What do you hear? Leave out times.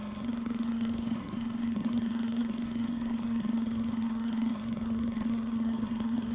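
Steady low hum of a motor running at a constant speed, one even tone with no change in pitch.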